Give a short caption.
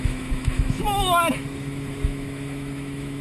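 A towing motorboat's engine drones steadily ahead.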